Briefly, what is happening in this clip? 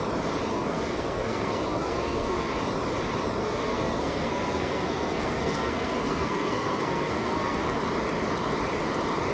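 Steady rushing of water pouring from a dam spillway outlet, an even noise without any rhythm.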